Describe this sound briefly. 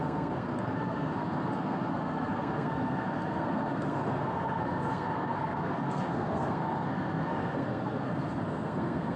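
Running noise inside a 700 Series Shinkansen car at speed in a tunnel.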